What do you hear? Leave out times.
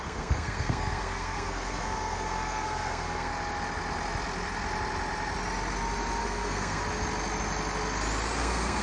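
Caterpillar 950B wheel loader's diesel engine running as the machine is driven about, its note and a whine rising and falling several times.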